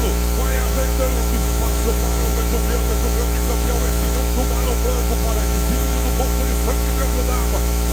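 Steady electrical mains hum with a buzzing stack of overtones, and faint background voices scattered on top.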